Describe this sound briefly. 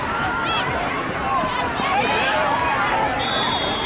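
Many voices calling and talking across an outdoor lacrosse field, none clearly worded.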